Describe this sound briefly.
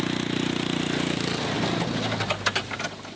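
Small gasoline engine of a kids' ride-on mini Jeep running as it drives, pulling a loaded trailer.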